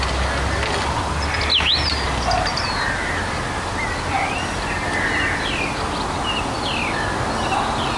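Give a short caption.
Remington Warhawk .22 break-barrel spring-piston air rifle being cocked and loaded between shots.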